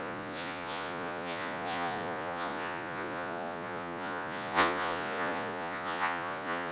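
Table tennis ball being hit: a sharp click about four and a half seconds in as the rally starts, then several more clicks as the ball strikes the bats and table, over a background murmur of voices.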